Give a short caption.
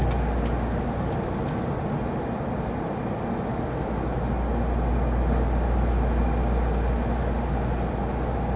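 Cabin noise of an N700-series Shinkansen running slowly alongside a station platform.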